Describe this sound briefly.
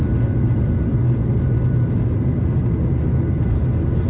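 Boeing 737-8 MAX's CFM LEAP-1B turbofan engines at takeoff power during the takeoff roll, heard inside the cabin. It is a loud, steady rumble with faint high steady tones riding on top.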